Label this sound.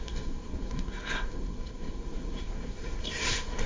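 glass dome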